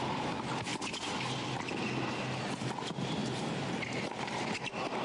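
Tennis rally: racquets striking the ball back and forth, sharp pops about once a second, over a steady hum of stadium background noise.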